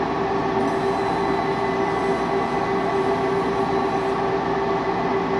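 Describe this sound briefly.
Trotec Speedy 300 laser engraver running as its head moves over the label, cutting and engraving it: a steady mechanical hum with a constant low tone.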